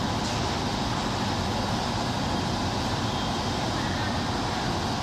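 Steady machine noise as a fiber laser cutter's dual exchange table shifts its pallets: an even, unbroken running sound with no distinct knocks.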